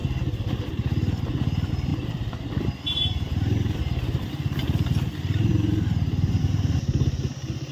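Bajaj Avenger 220 Street's single-cylinder engine running while the motorcycle is ridden, dipping briefly in loudness about three seconds in.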